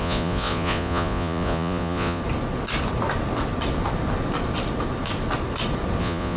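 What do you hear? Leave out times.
A crisp hard-shell beef taco being bitten and chewed close to the microphone.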